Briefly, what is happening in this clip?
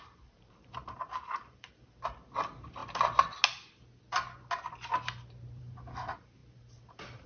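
Light clicks and taps of small aluminium fidget-toy parts being handled and set down, scattered throughout.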